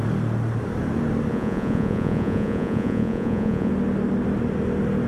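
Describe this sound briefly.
Motorcycle engine running steadily while riding, with rushing road noise.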